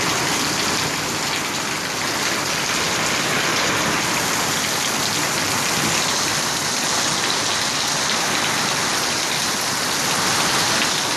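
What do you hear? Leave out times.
Heavy rain falling steadily onto wet concrete ground, a dense, even hiss of drops with no breaks.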